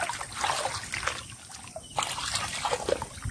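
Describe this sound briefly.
Hands splashing and sloshing in shallow muddy water while grabbing a fish.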